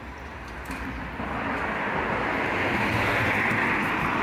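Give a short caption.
A car driving past on the street.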